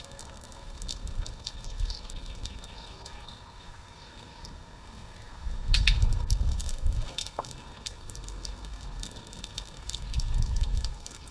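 Low wind rumble on the microphone, swelling a few times, with scattered light clicks and taps.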